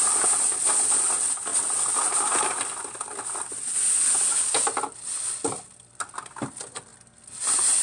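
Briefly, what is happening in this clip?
A plastic bag of empty plastic lip gloss tubes crinkling as it is handled, with the small tubes clattering against each other and the hard plastic container.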